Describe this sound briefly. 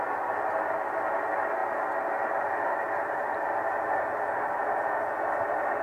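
Heljan 7mm-scale Class 37 model locomotive's DCC sound decoder playing the English Electric diesel engine sound through the model's small on-board speaker as the model runs. The engine sound is steady and thin, with almost no bass.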